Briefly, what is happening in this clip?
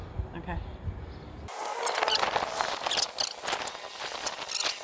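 Wind buffeting the microphone as a low rumble, with scattered rustles and small clicks from handling.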